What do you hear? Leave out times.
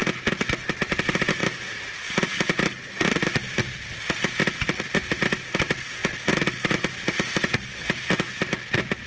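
Fireworks display.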